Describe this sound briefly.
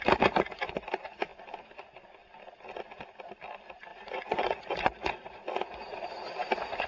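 Mountain bike descending a rough dirt track, heard from a helmet-mounted camera.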